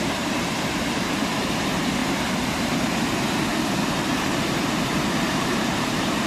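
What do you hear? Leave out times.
Waterfall in full spate pouring into a muddy pool.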